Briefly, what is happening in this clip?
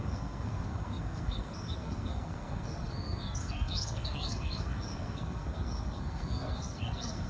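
Small birds chirping in short scattered bursts of high calls over a faint, steady low rumble of outdoor background noise.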